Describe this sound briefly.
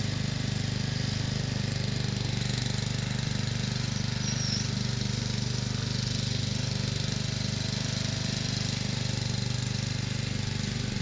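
Stiga ride-on lawn mower's engine running steadily at an even speed while it mows, with its freshly refitted and sharpened blades turning under the deck.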